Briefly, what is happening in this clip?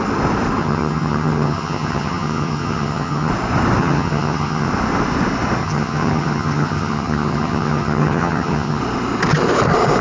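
BMW R1200RT's boxer-twin engine running at a steady cruise, mixed with wind and road noise.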